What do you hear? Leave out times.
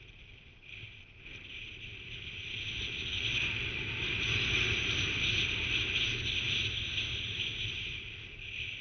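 Skis sliding and scraping over packed snow on a downhill run, a harsh hiss that swells in two long stretches, over a low wind rumble on the microphone.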